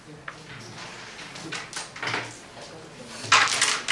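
Carrom striker clicking and knocking on the board and its wooden frame: a few light taps, then a louder clatter of several knocks near the end.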